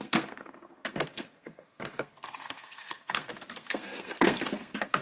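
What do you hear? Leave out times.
Jewelry, earrings and rings, clattering and clinking as it is picked through and sorted by hand, in a long run of small irregular clicks.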